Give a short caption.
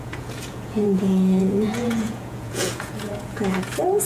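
Paper craft handling at a desk.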